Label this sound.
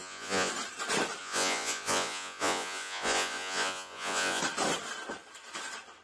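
footsteps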